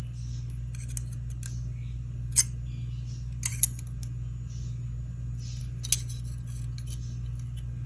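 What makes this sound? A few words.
pliers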